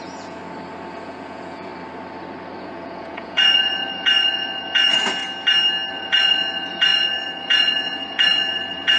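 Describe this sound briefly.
A CapeFlyer commuter train coming into the station.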